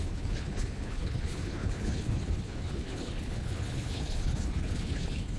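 Loaded container flatcars of a long freight train rolling past on standard-gauge track, a steady low rumble of wheels on rails.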